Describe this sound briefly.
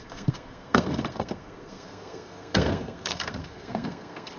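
Old wooden door jamb being knocked and pried out of its opening: a series of separate sharp knocks and cracks.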